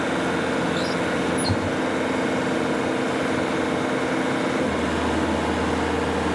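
Bobcat S530 skid-steer's Doosan D24 common-rail diesel engine running steadily at full throttle with the auxiliary hydraulics engaged, putting it under load. The low part of the sound changes about four and a half seconds in.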